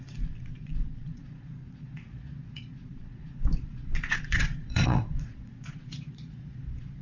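Eggs being cracked and separated over bowls: sharp taps of eggshell against a bowl's rim, light clicks of shell, and clinks of bowls. The loudest knock comes about four and a half seconds in.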